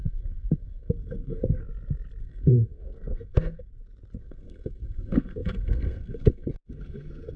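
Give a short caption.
Muffled underwater noise through a camera in a waterproof housing: a low rush and gurgle of moving water and bubbles, with scattered knocks and thumps.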